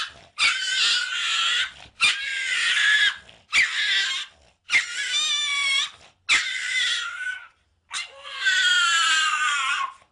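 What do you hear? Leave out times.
Dogs barking and growling.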